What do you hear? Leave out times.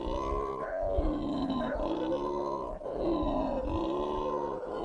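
Male black howler monkey howling.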